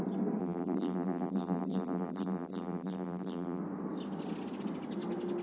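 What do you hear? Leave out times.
Distant three-cylinder steam locomotive 03 1010 working hard, a steady rumbling roar of exhaust across the valley.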